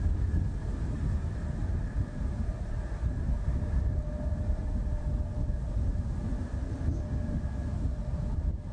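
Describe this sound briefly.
Mitsubishi F-2B fighter's single turbofan jet engine running during its landing roll: a continuous deep jet rumble with a steady high whine over it.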